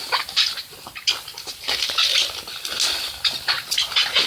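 Plastic bubble wrap crinkling and crackling in irregular bursts as it is handled and pulled off a boxed power bank.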